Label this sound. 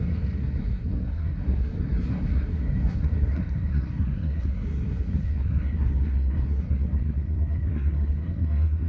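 freight train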